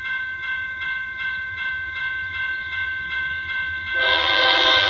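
Railroad crossing bell ringing steadily at about three strikes a second. About four seconds in, the approaching BNSF freight locomotive's horn sounds a loud, steady chord over it.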